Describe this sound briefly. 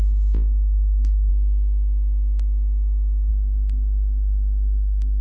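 Dead silence.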